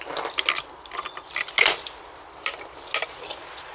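Hammer shotgun being closed and readied to fire: a few light metallic clicks, then a louder snap about one and a half seconds in as the gun shuts, then two sharp clicks about half a second apart as the hammers are cocked.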